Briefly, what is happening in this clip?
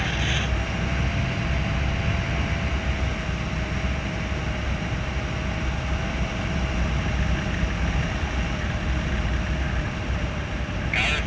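Airflow buffeting the microphone of a camera on a paraglider in flight: a steady low rumbling rush.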